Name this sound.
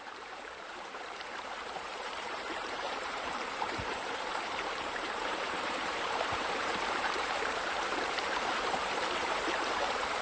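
flowing water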